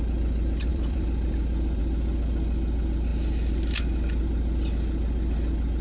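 Steady low rumble of a running vehicle, with a few light clicks and a short hiss about three and a half seconds in.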